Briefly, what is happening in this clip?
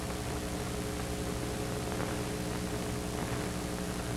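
Steady electrical mains hum over a constant hiss and nothing else: the noise floor of a film transfer whose soundtrack is missing here.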